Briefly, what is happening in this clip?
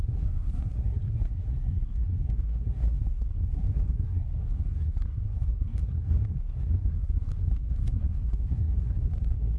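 Car driving along a winding road, heard from inside the cabin: a steady low rumble of engine and tyres, with a faint engine hum that rises and falls gently.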